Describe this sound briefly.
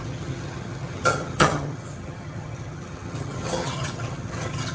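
Metal spoon against an open aluminium pressure-cooker pot of stew.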